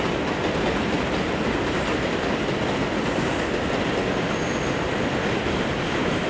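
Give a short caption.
R142A subway trains running on elevated steel track: a steady rumble and clatter of wheels on rails.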